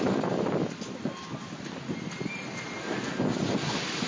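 Gusty tropical-storm wind buffeting the microphone, strongest in the first second and then easing to a steadier rush.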